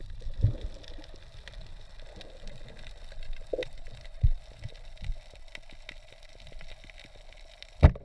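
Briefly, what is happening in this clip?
Underwater sound picked up by a camera in the water during a spearfishing dive: water moving and bubbling, with a steady hum, irregular low thuds and a few sharp knocks and clicks.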